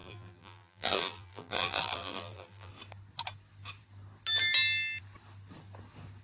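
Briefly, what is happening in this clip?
Clatter of serving a meal.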